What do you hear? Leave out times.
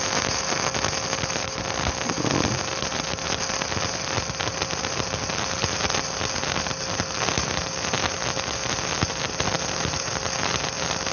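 Stick (shielded metal arc) welding with a 7018 electrode on a vertical-up fill pass on steel plate.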